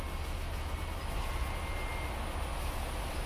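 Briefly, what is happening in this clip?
Scania CN94UB OmniCity single-deck bus heard from inside the saloon while under way: a steady low engine drone and road noise, with a faint high whine throughout.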